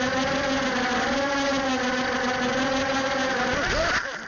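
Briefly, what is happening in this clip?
ZMR250 racing quadcopter's brushless motors and 5-inch propellers whining in flight, picked up by the onboard camera as a steady pitched hum with rushing air.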